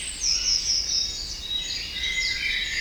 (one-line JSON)
{"title": "Branišov, Ústí, Czechia - Dawn Chorus in Branišov", "date": "2020-05-03 04:15:00", "description": "Dawn Chorus recorded and from different device broadcasted for the Reveil 2020. Standing in the garden of the baroque priest house, near the church of saint Wenceslaw and cemetery. Windy, cold and occasionally showers.", "latitude": "49.47", "longitude": "15.43", "altitude": "654", "timezone": "Europe/Prague"}